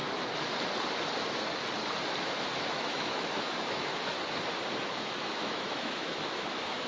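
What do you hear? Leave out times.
A river rushing over rocks, a steady wash of water noise that steps up a little louder and brighter late on.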